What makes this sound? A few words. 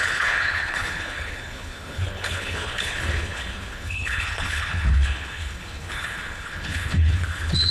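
table tennis ball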